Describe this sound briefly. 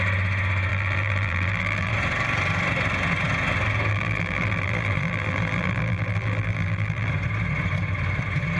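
Racing ride-on lawnmower engine running steadily and loudly throughout, with no marked revving.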